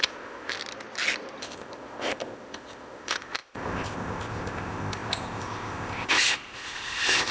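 Tools clicking and knocking against metal in an engine bay. Then a cordless power tool runs in two short spells near the end, spinning a socket on a long extension to undo the bolts of a diesel engine's water pump.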